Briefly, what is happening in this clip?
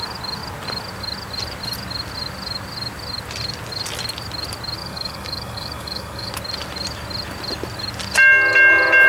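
CSX freight locomotive's multi-chime air horn.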